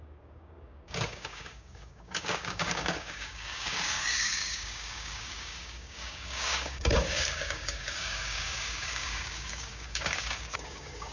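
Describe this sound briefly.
Water running, as from a tap into a sink, with scattered clicks and knocks.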